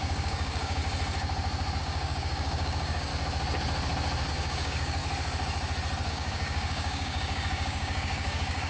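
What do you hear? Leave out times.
Sawmill band saw running steadily as a plank of rain tree wood is fed through the blade.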